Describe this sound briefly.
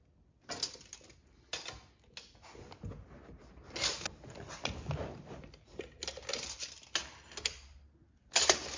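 Electric staple gun firing staples into a carpet runner on wooden stairs.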